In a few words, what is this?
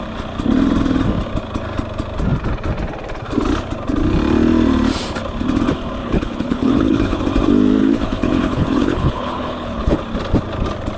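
dirt bike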